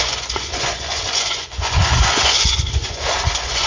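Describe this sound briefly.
Dry maize kernels and beans being mixed by hand in a metal cooking pot: the grains rattle and rustle against the metal in repeated sweeps, with many small clicks and a couple of low thumps.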